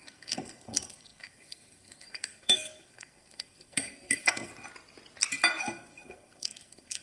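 Steak knife and fork scraping and clinking against a ceramic plate while cutting a seared steak: several sharp clinks with a brief ring, the loudest about halfway through and again near the end.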